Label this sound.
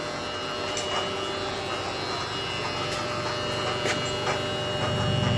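machinery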